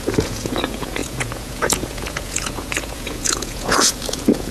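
Close-miked eating sounds of biting and chewing a soft matcha mille-crêpe cake: scattered short mouth clicks, the loudest about four seconds in.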